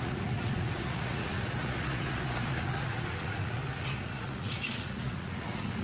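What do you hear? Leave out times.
A steady low hum under brief clicks and rustles of electrical wires and a plastic connector being handled.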